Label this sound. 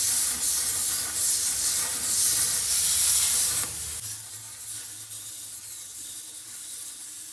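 plasma cutter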